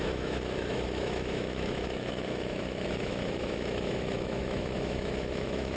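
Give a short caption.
Go-kart engine running hard on a lap, heard on board from the driver's seat, its revs rising and falling slightly at a steady loudness.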